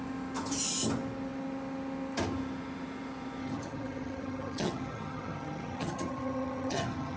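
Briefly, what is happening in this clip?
Mori Seiki SL-35 CNC lathe running under power, with a steady hum and scattered clicks, clunks and a couple of short hisses from the moving turret and tailstock.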